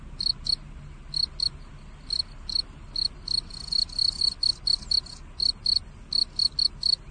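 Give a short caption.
Field cricket chirping.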